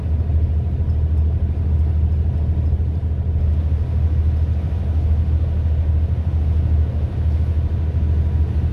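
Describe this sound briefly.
A boat's engine running with a steady, low drone, over a haze of wind and water noise.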